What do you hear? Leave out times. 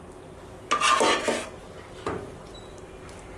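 A spoon scraping and knocking against cooking pots as meat gravy is spooned out onto rice in a stainless steel pot.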